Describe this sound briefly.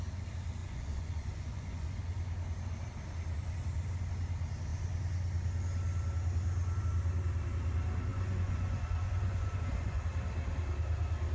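Passenger train passing: coaches running over the track with a low rumble, pushed by a Class 68 diesel-electric locomotive under power at the rear.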